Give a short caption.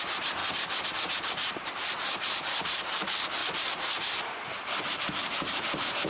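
Hand sanding of a fiberglass boat console with abrasive in a gloved hand: quick, rhythmic back-and-forth rubbing strokes.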